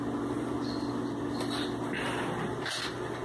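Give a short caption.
A foam-dart Nerf blaster being fired and worked.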